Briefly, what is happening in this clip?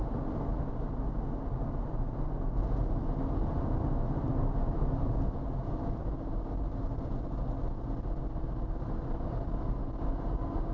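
Steady road and engine noise inside a car cruising on a highway, a low rumble with no breaks.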